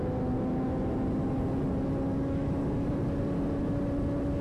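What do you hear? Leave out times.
Sport motorcycle engine running at a steady cruise under wind rush.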